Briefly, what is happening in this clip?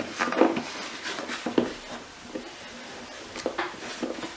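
Paper and cardboard being handled: scattered light rustling, rubbing and small taps as glued paper is pressed down and smoothed onto the cardboard.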